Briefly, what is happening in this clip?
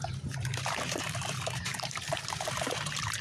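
Hands squeezing and crumbling wet sandy clay in a tub of water: water sloshing, splashing and trickling, with many small gritty crackles as the clay breaks apart.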